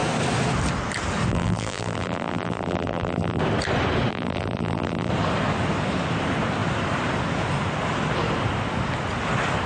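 Steady wind rumble on the microphone outdoors by the water, with a few small clicks in the first two seconds and one sharp click about four seconds in.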